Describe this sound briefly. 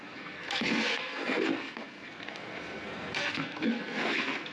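A long metal ladle stirring a big metal pot of chicken pieces and potatoes frying in oil.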